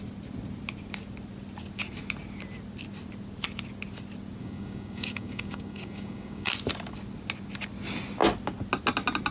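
Light clicking and scraping of a small flat-blade screwdriver prying at the circuit board and key blade inside a plastic car key fob shell. Two sharper clacks come about six and a half seconds in, and the loudest, a single sharp click, comes a moment later, followed by a quick run of small clicks.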